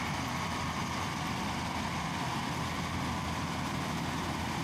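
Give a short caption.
Crop Star NSG 930 combine harvester running in the field while harvesting paddy: a steady, low diesel engine drone.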